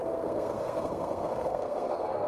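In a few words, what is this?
skateboard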